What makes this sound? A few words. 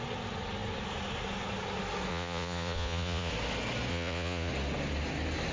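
fire engine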